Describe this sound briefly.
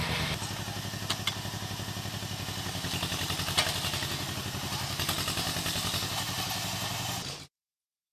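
A road roller's engine running loudly with a rapid, even pulse as the roller drives over heaps of glass liquor bottles.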